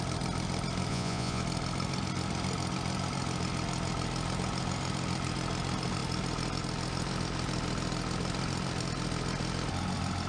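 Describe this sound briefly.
Self-built 60 cm³ three-cylinder model ship's diesel engine running steadily at an even speed.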